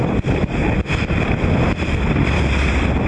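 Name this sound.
wind noise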